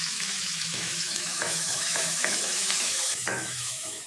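Chopped shallots and curry leaves sizzling in hot oil in a stainless-steel kadai, a steady hiss with a few sharp clicks. Near the end they are stirred with a wooden spatula.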